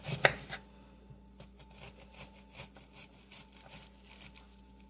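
Kitchen knife slicing down through a checkerboard-scored Vidalia onion held in the hand, dicing it: a sharper knock about half a second in, then a run of faint, crisp cuts at about two or three a second.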